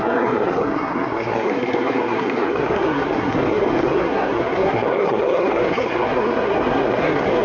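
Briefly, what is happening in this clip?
Piper PA-31-325 Navajo's twin piston engines and propellers at takeoff power as it lifts off and climbs away.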